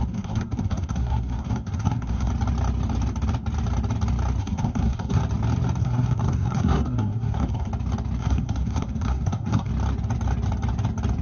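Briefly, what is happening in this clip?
Drag car's engine running loud at the starting line, revved and held at a steady pitch.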